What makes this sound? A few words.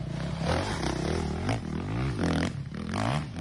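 dirt bike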